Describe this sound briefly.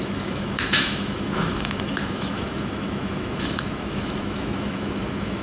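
Steel nail nippers snipping a thick, crumbly toenail.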